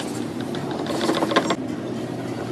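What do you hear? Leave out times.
Steady machine hum of a workshop lathe, with scattered metallic clinks and knocks as a heavy turned steel shaft is handled and set down on the lathe bed.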